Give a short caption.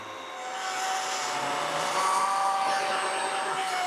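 DeWalt 60V brushless battery chainsaw cutting through a madrone log.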